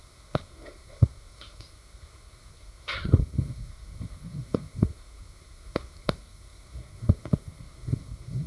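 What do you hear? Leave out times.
Food-handling sounds: scattered clicks and knocks as hands arrange sliced potatoes and carrots in a stainless steel pot and lay raw sardines on top from a plastic container.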